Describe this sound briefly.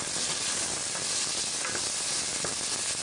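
Chopped celery, peppers and onion sizzling in hot olive oil in a stainless steel pan.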